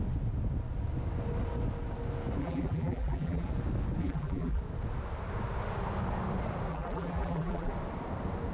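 Steady wind noise buffeting the microphone over the low rumble of a moving tour bus and city traffic.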